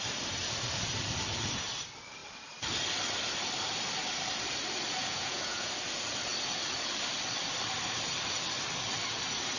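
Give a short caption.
Handheld electric angle grinder cutting and grinding a granite countertop: a steady high whine over a harsh hiss.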